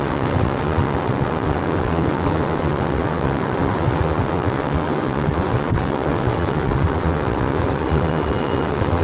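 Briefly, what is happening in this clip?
Steady background hiss, with faint scattered taps of chalk drawing stars on a blackboard.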